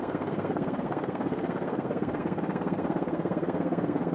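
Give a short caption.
Helicopter engine and rotor drone heard from on board.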